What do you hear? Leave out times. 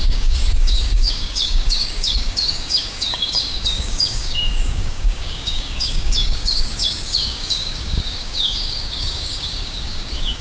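Birds chirping in quick runs of short notes over a low rumble.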